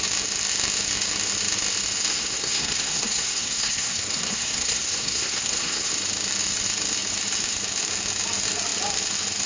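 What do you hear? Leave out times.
Automatic MIG welding arc on a steel pipe, crackling and sizzling steadily as it throws spatter, over a steady low hum.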